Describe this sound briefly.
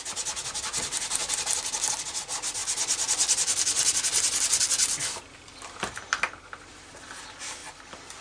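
Cloth rubbed briskly back and forth along the edge of a wet-formed leather pouch flap, buffing the edge.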